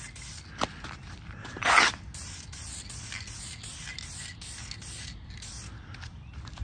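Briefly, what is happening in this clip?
Aerosol can of Dupli-Color vinyl and fabric coating spraying paint onto a vinyl boat seat, a steady hiss broken by brief gaps.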